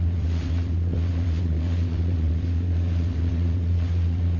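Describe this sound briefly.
Charter boat's engine running steadily under way, with wind and water rushing past.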